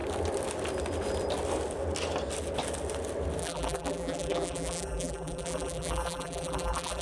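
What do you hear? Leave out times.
Plastic mailer bag being torn open and crumpled by hand: a continuous crinkling and crackling of thin plastic.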